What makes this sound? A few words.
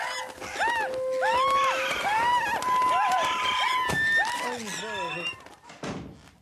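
chicken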